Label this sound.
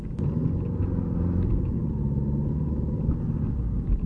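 diesel engine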